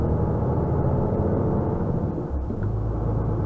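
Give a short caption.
Truck engine and road noise rumbling steadily from inside the cab.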